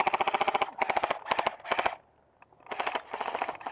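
Airsoft rifle firing several short fully automatic bursts, a rapid, even clatter of shots. There is a pause of under a second near the middle, then more bursts.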